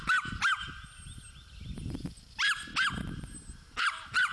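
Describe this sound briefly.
Small dog yapping: short, high-pitched barks in quick runs of two or three, repeated throughout.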